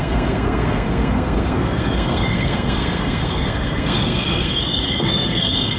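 NYC subway C train of R32 cars running into the station and slowing: a steady rumble of wheels on rail, with a high wheel squeal coming in about one and a half seconds in as it brakes.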